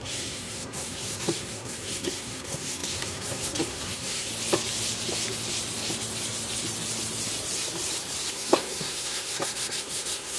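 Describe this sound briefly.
A foam sanding sponge scrubbed by hand over a cured epoxy resin surface, scuffing it ahead of a flood coat.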